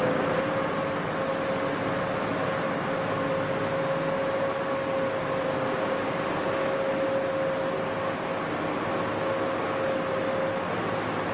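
Four-rotor feed mixer running as it churns silage, a steady mechanical whine over the constant noise of the machine.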